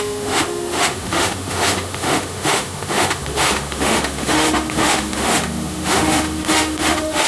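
Palette knife scraping acrylic paint across a stretched canvas in repeated short strokes, about two to three a second.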